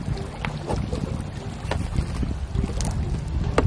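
Wind buffeting the microphone: a low, steady rumble, with a few brief clicks.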